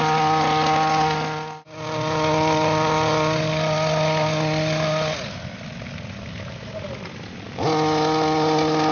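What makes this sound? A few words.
hedge trimmer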